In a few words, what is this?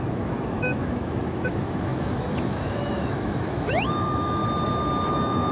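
metal detector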